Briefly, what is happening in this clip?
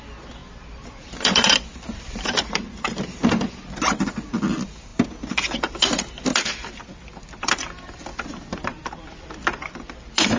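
Hard plastic Festool Systainer³ organizer case being handled: irregular sharp plastic clicks and knocks from the case and its handle.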